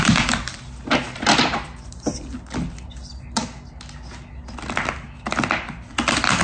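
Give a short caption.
Tarot cards being shuffled by hand: about four bouts of rapid clicking and slapping card sounds, with short pauses between.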